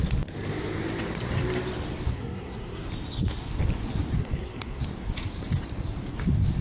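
Scattered knocks, scrapes and footsteps on dirt as sticks are fed into a small wood-burning stove, with one sharper clatter in the middle. A faint bird chirp or two.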